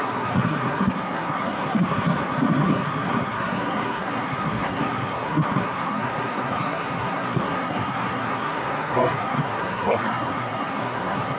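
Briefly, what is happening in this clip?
A waiting crowd murmurs, with scattered voices and a steady high-pitched hum.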